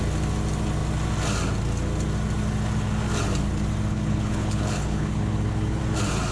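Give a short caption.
Wood chipper driven by a Honda GX 390 single-cylinder four-stroke engine, chipping branches. The engine runs steadily and sags in pitch about a dozen times as branches are drawn in and shredded, each time with a burst of cracking, chipping wood.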